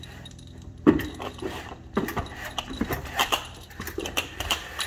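Horizontal window blinds being let down by their pull cord, the slats clattering and rattling, with sharp clacks about one and two seconds in.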